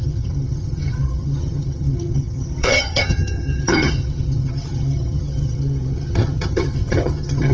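A glass rice-cooker lid with a metal rim clanks down onto the nonstick inner pot and rings briefly, with a second clank about a second later. Near the end come a few lighter knocks as the pot and lid are settled into the cooker body.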